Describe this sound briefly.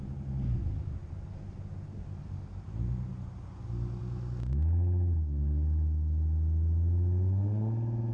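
Ford Mustang 3.7 L V6 with a Flowmaster Outlaw exhaust and X-pipe, heard from a camera on the outside of the car.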